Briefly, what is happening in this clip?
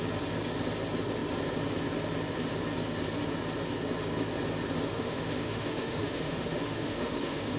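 Cotton candy machine running with its motor at full speed: a steady hum from the spinning heated sugar head.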